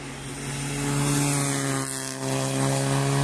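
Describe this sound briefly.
Rally cars at high revs passing one after another, each engine note swelling as the car comes close and fading as it goes away.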